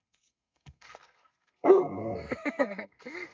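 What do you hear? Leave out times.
Alaskan Malamute vocalising at a toy.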